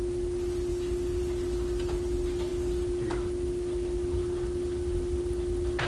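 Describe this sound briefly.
A steady low hum held at one pitch, with a few faint clicks and taps scattered through it.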